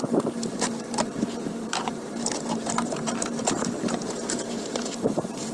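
Scattered clicks and light knocks of hard plastic as the band clamp on a Ford F-150's round air cleaner housing is loosened and the two housing halves are pulled apart and handled, over a faint steady hum.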